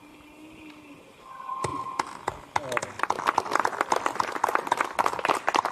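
A small group of people clapping their hands in applause, starting about two seconds in and going on briskly.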